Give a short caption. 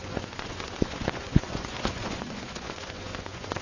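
Crackling static: a steady hiss scattered with irregular sharp clicks and pops over a faint low hum, like old film or record surface noise.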